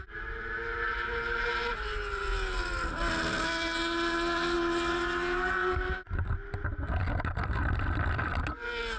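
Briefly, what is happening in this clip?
Racing engine heard onboard, running hard with its pitch rising and falling as it revs up and backs off around the laps.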